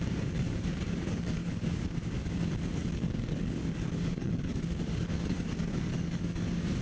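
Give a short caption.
Suzuki GSX-S1000's four-cylinder engine pulling steadily under way with a deep note.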